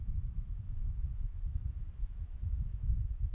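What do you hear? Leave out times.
Wind buffeting the microphone, a gusty low rumble that rises and falls throughout, over a faint wash of small waves on a pebbly lakeshore.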